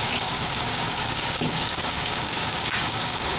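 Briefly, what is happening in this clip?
Rib-eye steak sizzling in hot butter and olive oil in a skillet.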